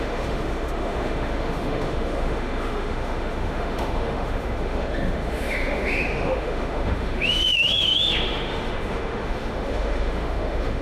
moers, moers festival, tent atmo and announcement - moers, moers festival, fred frith - cosa brava and final applaus
soundmap nrw - social ambiences and topographic field recordings
Moers, Germany, 4 June 2010